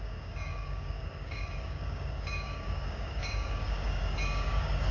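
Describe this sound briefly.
EMD SD70AC locomotive's 16-cylinder two-stroke diesel pulling a freight train, its low rumble growing louder as it approaches.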